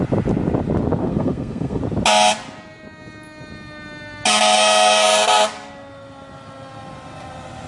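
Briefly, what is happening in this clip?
Pierce fire engine's air horn and Federal Q mechanical siren: a low engine rumble.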